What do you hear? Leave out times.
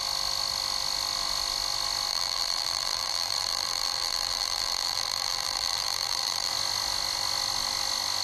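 Bosch EasyPump 3.6 V cordless mini compressor running continuously while inflating a bicycle tyre, a steady high-pitched buzzing whine as the tyre pressure climbs.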